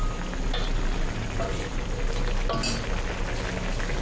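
Metal spatula and spoon stirring a thick coconut-milk curry in a metal wok over heat, with a soft sizzle and a few sharp clinks of metal against the pan, the loudest about three seconds in.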